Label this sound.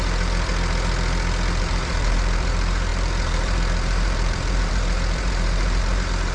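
tractor engine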